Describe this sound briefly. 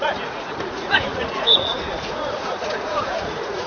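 Players shouting and calling to each other across an open football pitch.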